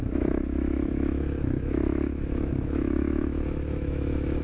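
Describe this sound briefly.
Supermoto motorcycle engine running while riding, its pitch rising and falling with the throttle, over a steady low rumble, with a few brief clattering knocks.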